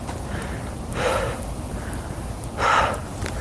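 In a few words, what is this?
breathing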